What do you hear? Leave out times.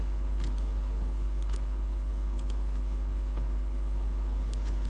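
Steady low electrical hum, with scattered light clicks of a computer mouse and keyboard.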